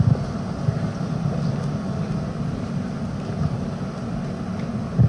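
Steady background hum and murmur of a press conference room, broken by a few soft knocks.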